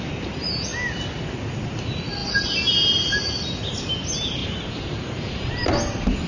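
Birds chirping over a steady outdoor hiss. About five and a half seconds in comes a sharp plastic clack, the loudest sound, and a lighter click just after, as a JVC boombox's cassette deck key is pressed to start the tape.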